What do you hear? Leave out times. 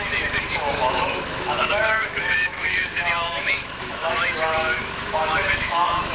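Vintage lorry engine running as it moves slowly past.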